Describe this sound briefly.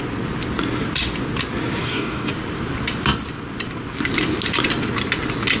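Scattered plastic clicks and clatters as the printer's black plastic roller holders are unclipped from the metal frame and set down on a table.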